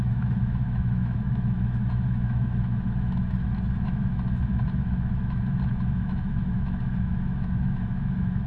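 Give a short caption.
Comco Ikarus C42B ultralight's propeller engine running steadily, heard from inside the cockpit.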